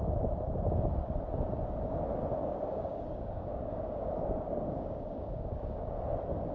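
Merced River whitewater rushing in a steady, dull wash of sound, mostly low with little hiss.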